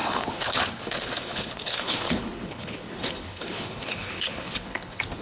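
Paper or a wrapper crinkling and rustling close to a microphone as it is opened and handled. It makes a dense run of small crackles at first, then scattered sharp clicks, with one louder snap about four and a half seconds in.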